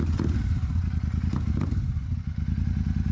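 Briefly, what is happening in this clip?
Royal Enfield Super Meteor 650's parallel-twin engine running loud through an aftermarket Rhino Racing exhaust.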